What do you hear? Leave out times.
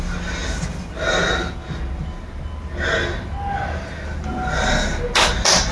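A person's breath.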